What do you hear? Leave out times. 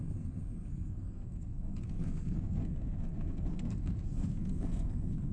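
Car driving on a winding road, heard from inside the cabin: a steady low rumble of engine and tyre noise.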